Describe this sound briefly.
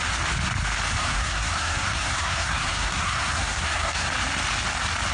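Burning sugarcane field crackling steadily, a dense run of small pops and snaps over a low rumble.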